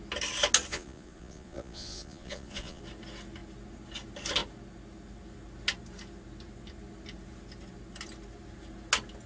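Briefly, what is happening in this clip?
Scattered small metal clicks and knocks from a rifle scope being set onto a Ruger Mini-14's receiver mount and the mount hardware being handled.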